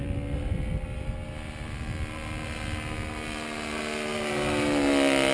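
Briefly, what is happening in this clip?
Model aircraft's YS 120 glow engine on a straight pipe, flying an RC Extra 260 around overhead.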